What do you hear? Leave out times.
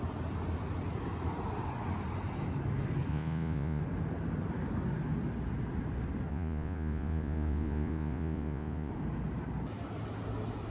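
Road traffic: the steady rumble of car engines and tyres.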